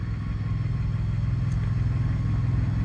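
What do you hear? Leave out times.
Engine of the machine moving a shed on wheels, running steadily at an even low pitch with a faint steady whine above it.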